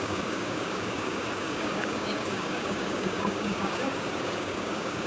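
A stream flowing steadily, a continuous rushing of water, with one small click about three seconds in.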